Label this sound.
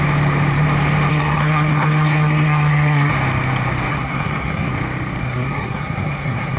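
ATV engine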